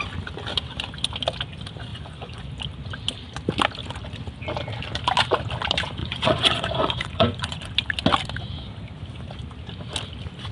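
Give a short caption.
Thin mud and water sloshing and splattering as bowls scoop through a muddy pit.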